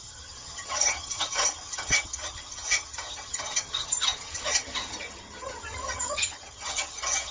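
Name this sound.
frying vegetables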